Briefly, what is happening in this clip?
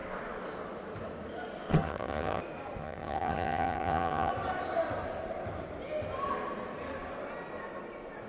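Basketball arena ambience during free throws: crowd voices echoing in a large hall.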